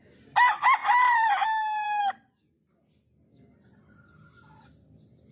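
A rooster crows once, a call of about two seconds. It starts with a couple of short broken notes, then holds one long note that drops slightly in pitch before stopping abruptly.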